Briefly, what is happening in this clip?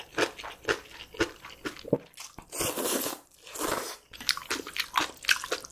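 Close-miked eating of noodle soup with kimchi: a few long slurps of noodles.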